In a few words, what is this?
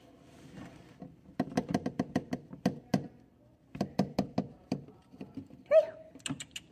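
plastic tube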